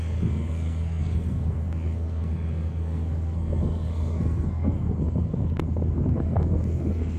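Strong wind from an oncoming dust storm buffeting the microphone, growing more gusty with crackling hits in the second half, over a steady low hum.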